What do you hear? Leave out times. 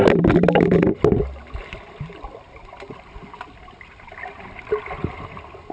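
Pool water heard through an underwater GoPro housing: muffled gurgling and bubbling, broken by bursts of splashing and knocks as a child swims down and handles the camera.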